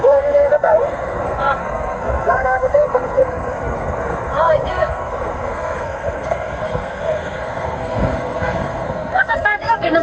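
Steady wind rush and road noise on a moving motorbike, heard from the pillion seat, with short snatches of a woman's voice in the first half.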